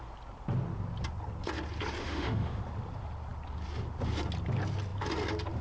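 Wind rumbling on the microphone from about half a second in, with scattered sharp knocks and crunches as ice and snow are handled.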